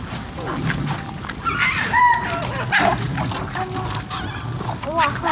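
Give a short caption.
A pack of red foxes squabbling over scattered food, giving many short, harsh calls one after another.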